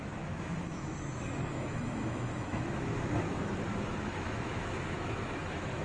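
Kanto Railway KiHa 310-series diesel railcar rolling into the platform and passing close by: a steady rumble of engine and wheels on rails that grows louder about one and a half seconds in.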